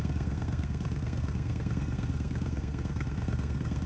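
Kawasaki Vulcan 900's liquid-cooled V-twin engine idling steadily with a fast, even beat.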